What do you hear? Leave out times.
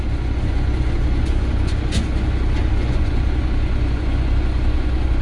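Heavy diesel engines running steadily at idle, a low rumble with a constant hum, heard from inside a dump truck cab while an excavator loads the bed.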